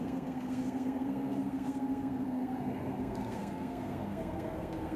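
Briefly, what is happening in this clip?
A 2012 Nova Bus LFS city bus under way, heard from inside the cabin: its Cummins ISL9 diesel and ZF EcoLife automatic transmission make a steady hum with road noise.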